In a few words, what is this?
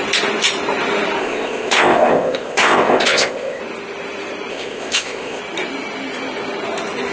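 pistol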